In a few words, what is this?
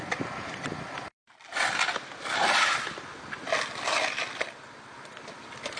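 shovel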